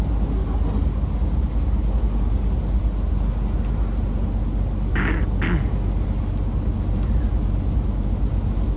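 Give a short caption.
Scania S500 truck's diesel engine running steadily under way, a low drone.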